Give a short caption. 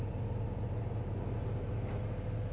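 Crane truck's diesel engine running steadily to drive the crane hydraulics, with a steady whine over its drone.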